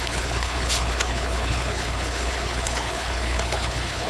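Steady low electrical hum, with a faint steady high tone joining about half a second in and a few light clicks scattered through.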